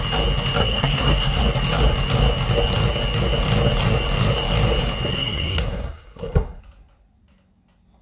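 Electric hand mixer running steadily with a constant high whine as its beaters whip cake batter in a glass bowl, then switched off about five and a half seconds in. A few clicks follow, and sharp knocks near the end.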